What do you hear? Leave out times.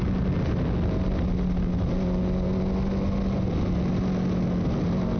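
Racing motorcycle engine heard from an onboard camera under a constant rush of wind.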